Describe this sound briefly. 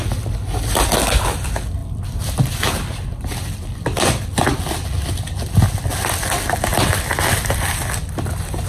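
Black plastic bubble wrap and packing tape being slit with a utility knife and pulled off a box: irregular crinkling and crackling with a few sharper snaps.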